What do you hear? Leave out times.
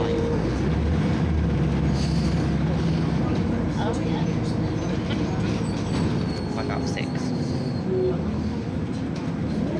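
Volvo B7RLE single-deck bus heard from inside the cabin, its inline-six diesel engine and drivetrain running steadily under way, with a whining engine note that rises and falls as it pulls away and changes gear.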